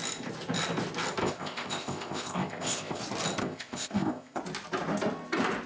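Hand ratchet wrenches clicking in short, irregular strokes with metallic knocks as fender bolts are loosened.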